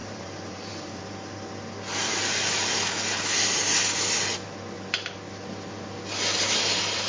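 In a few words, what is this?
scraper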